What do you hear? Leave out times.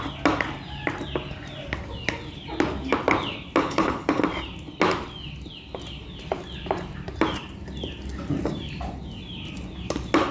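A spatula stirring and folding sticky dough in a glass bowl, with repeated sharp knocks and scrapes against the glass. Short falling clucking calls come and go behind it.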